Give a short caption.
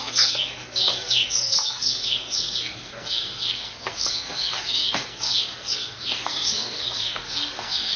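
Small birds chirping continuously.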